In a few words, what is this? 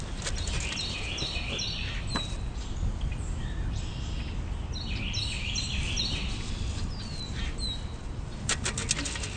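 songbird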